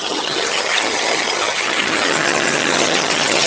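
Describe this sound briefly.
Sea waves washing onto a beach.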